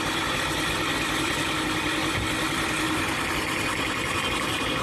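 Steady rush of sandstorm wind buffeting the microphone, mixed with the steady running of vehicle engines on the road.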